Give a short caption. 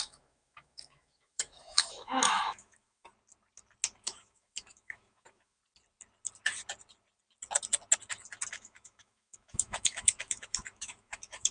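Two people eating rice and mutton curry by hand: wet chewing and mouth clicks, and fingers mixing rice on the plates, in scattered short bursts.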